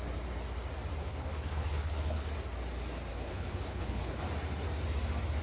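Steady low rumble of a sportfishing boat running under way, with a haze of wind and rushing water over it.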